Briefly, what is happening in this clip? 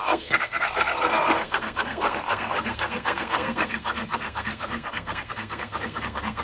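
Belgian Malinois mother dog panting quickly and steadily, faint and rhythmic, while lying on straw and nursing her newborn puppies on the day she whelped.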